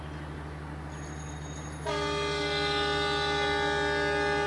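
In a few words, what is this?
train horn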